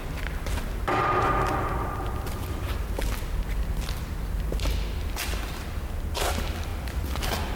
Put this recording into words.
Aus der Serie "Immobilien & Verbrechen": Abriss in Progress - Was ist von den Künstlerateliers und dem beliebten Club geblieben? Keywords: Gentrifizierung, St. Pauli, SKAM, Mojo, Tanzende Türme, Teherani, Strabag, Züblin